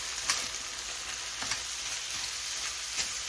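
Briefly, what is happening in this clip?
Sliced pork, onions and shishito peppers sizzling in a stainless steel frying pan as they are stir-fried, with a steady hiss and frequent sharp clicks as the food is stirred with a wooden spatula.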